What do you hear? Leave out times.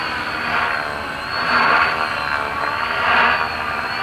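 Electric RC helicopter (Align T-Rex 550) and RC planes in flight, their motors and rotors whining steadily.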